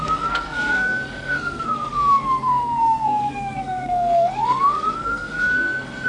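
Police car siren on wail: the tone rises quickly, holds briefly, then falls slowly, starting over about every four and a half seconds.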